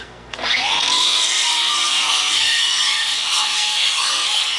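Angle grinder spinning up with a rising whine about half a second in, then grinding steadily against steel plate, taking off the mill scale.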